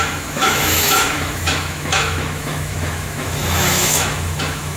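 Heavy truck's diesel engine idling with a steady low hum, cut by several sharp knocks and a short hissing burst about every three seconds.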